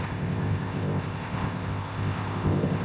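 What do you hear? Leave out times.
Motorcycle riding in traffic: steady engine and road noise.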